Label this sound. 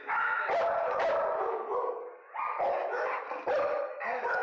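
dog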